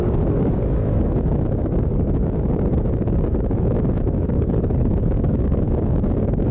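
Wind buffeting the action camera microphone on a Yamaha NMAX scooter riding at speed, a loud, steady low rumble that buries the scooter's engine.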